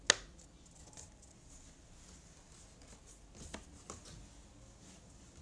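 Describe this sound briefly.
Jigsaw puzzle pieces being picked up, tapped together and set down on a table.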